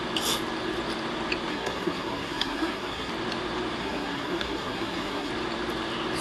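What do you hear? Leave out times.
A man eating a tamago-don with chopsticks.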